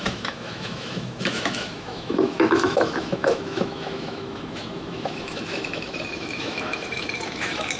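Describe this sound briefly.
Clinks and knocks of a spoon, jar and cups as coffee is prepared.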